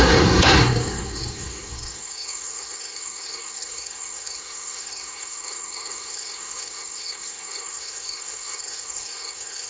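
A sharp click just under a second in, then insects chirring steadily: a high buzz with a pulsing chirp about three times a second, fading out near the end.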